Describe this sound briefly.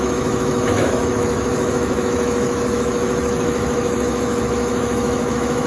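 Two-head Richpeace CNC sewing machine stitching leather, running at a steady speed with a fast, even chatter and a steady hum.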